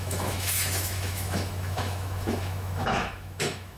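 A few light steps and knocks over a steady low hum, then a sharp clack about three seconds in and a smaller one half a second later: a car door being unlatched and opened.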